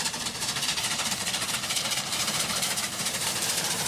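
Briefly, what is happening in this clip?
Steam locomotive hauling a train of coaches past at speed.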